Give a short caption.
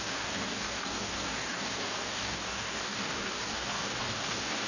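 Steady, even rain-like hiss with scattered faint ticks, holding one flat level throughout.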